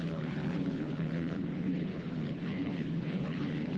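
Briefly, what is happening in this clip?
ATV engines running and revving, their pitch rising and falling, over a steady lower engine drone.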